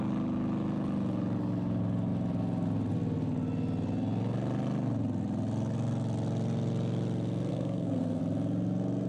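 Lifted Chevy Blazer mud truck's engine running steadily as it wades through bog water, the pitch dipping briefly about five seconds in and again around eight seconds.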